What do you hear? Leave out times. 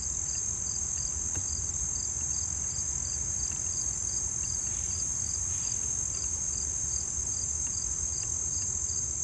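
A steady high-pitched chorus of singing insects, crickets.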